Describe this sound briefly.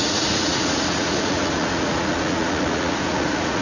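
Euskotren series 200 electric train at the platform.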